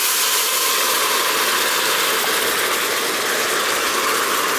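Taiwanese rice wine poured into a hot stockpot over seared ginger and spring onion, sizzling and boiling hard with a loud, steady hiss that eases slightly: the alcohol bubbling off.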